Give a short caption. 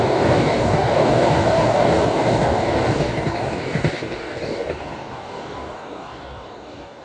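Kintetsu electric train crossing a steel girder bridge.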